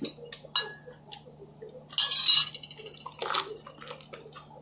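A metal spoon clinking against a small ceramic saucer several times, the loudest pair of clinks about two seconds in.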